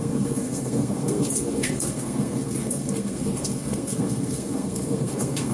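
Wood logs burning in a fireplace: irregular sharp crackles and pops, several a second, over a steady low rumble of the fire.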